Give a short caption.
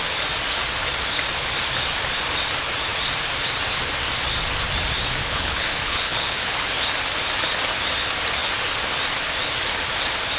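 Steady rain falling.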